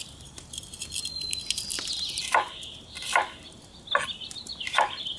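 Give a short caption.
Chef's knife cutting peeled garlic cloves on a wooden cutting board. Light clicks and taps come first.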